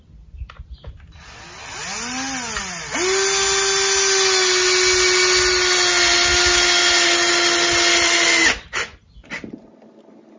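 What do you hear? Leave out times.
Cordless drill/driver driving screws through a slideout's ceiling panel into its frame.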